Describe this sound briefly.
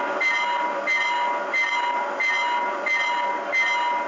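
Phoenix PB-11 sound card in a G-scale USA Trains SD70MAC model playing diesel locomotive sounds through the model's small speaker.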